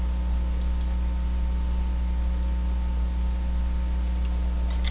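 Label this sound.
computer mouse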